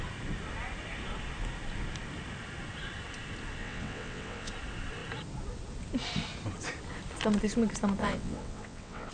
Record by : Alexandros Hadjitimotheou
21 August, 09:07